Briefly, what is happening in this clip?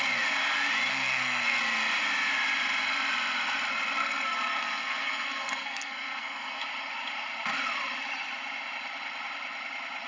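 Suzuki Gladius 645 cc V-twin motorcycle engine running under way, its pitch dipping and rising several times with throttle and gear changes.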